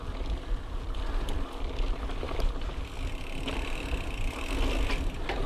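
Wind buffeting the microphone of a camera on a moving mountain bike, a steady low rumble, with tyre noise on the dirt trail and a few sharp clicks and rattles from the bike.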